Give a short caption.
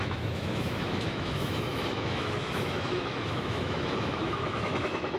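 Freight wagons of a long intermodal train rolling past at speed: a steady clatter of steel wheels on the rails.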